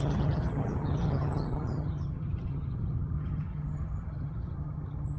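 Outdoor morning ambience: a few faint bird chirps over a low, steady rumble, the whole fading out gradually.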